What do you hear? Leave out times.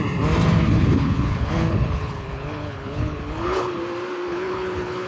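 Can-Am Maverick X3 side-by-side's three-cylinder engine revving up and down again and again as the machine slides and spins through snow.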